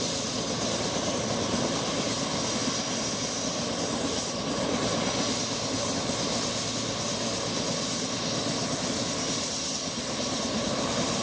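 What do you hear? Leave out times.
Turbine helicopter running on the ground: steady engine and rotor noise with a thin, high-pitched turbine whine held throughout.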